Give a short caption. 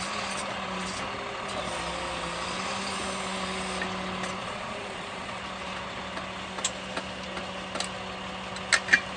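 Small engine running steadily to drive a hydraulic rail weld shear.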